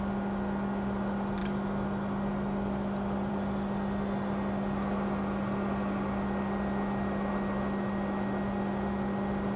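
Steady electrical hum with a constant fan-like whir from running workbench equipment, with one faint tick about a second in.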